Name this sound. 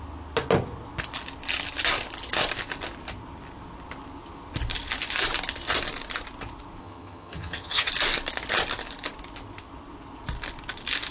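card pack wrapper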